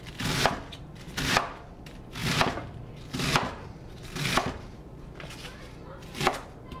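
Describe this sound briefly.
Chef's knife chopping cabbage on a wooden cutting board.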